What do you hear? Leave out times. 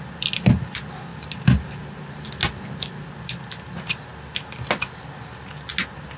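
Plastic LEGO-compatible bricks and plates clicking as they are pressed together and set down on a tabletop.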